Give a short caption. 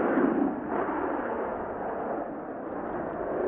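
The twin General Electric J79 turbojets of an F-4EJ Kai Phantom II climbing away after takeoff.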